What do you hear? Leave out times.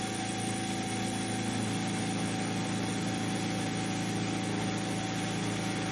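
Harbor Freight 44991 mini mill running steadily with a constant whine.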